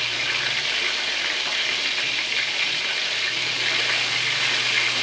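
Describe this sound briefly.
Chicken drumsticks sizzling steadily as they fry in a shallow pan over a gas burner, with a few faint crackles of spitting fat.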